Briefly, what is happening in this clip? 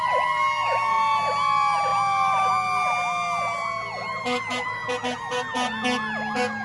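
Sirens of several parading fire trucks sounding at once.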